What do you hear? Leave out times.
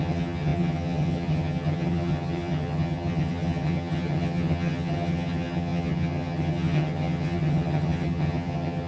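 A steady, unchanging low mechanical hum with a few faint held tones above it.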